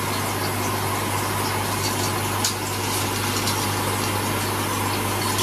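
Aquarium air pump and filter running: a steady low hum over an even hiss of bubbling water.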